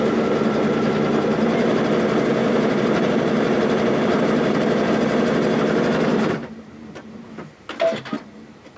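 Electric sewing machine running steadily as it stitches a long diagonal quilting line through layered flannel. It stops abruptly about six and a half seconds in, followed by a few short, faint clicks.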